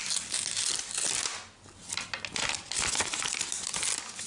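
Stiff, laminated paper cut-outs rustling and crinkling as fingers handle and pull them apart, in a run of small crackles and clicks with a brief lull about two seconds in.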